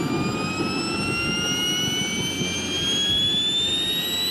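PBS TJ-40 small turbojet engine on a ground run, its whine rising steadily in pitch as it spools up, over a loud low rumble of exhaust.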